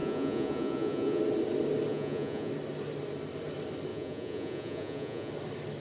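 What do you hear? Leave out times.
A freight train passing, hauled by BNSF diesel-electric locomotives.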